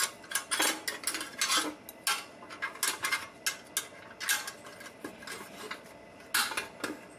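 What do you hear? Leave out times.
Thin steel reproduction Tonka tandem wheel plates clinking and scraping against a pressed-steel toy truck frame as they are handled and fitted. It is an irregular series of light metallic clicks and taps.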